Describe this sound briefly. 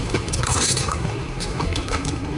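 Close-miked chewing and slurping of spicy instant noodles.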